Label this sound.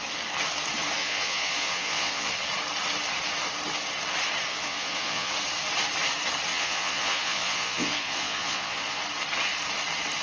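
frying food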